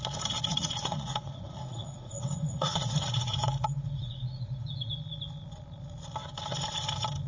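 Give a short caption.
Great tit moving about inside a wooden nest box, its claws and body scraping and rubbing on the bare wooden floor in repeated bursts as it wriggles.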